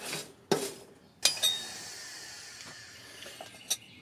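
Metal clanking as steel tools and work are handled at a blacksmith's anvil: a knock just under a second in, then a sharp clink about one and a half seconds in that rings on briefly, and a light click near the end.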